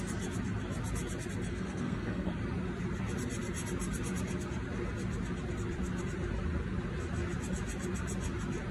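Red marker scribbling back and forth on paper, a fast run of faint scratchy strokes as it colours in a shape. A steady low hum sits underneath.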